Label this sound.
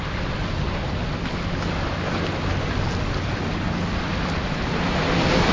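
boat engine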